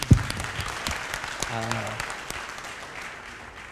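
Audience applauding, strongest at the start and dying away over the few seconds, with a brief voice about two seconds in.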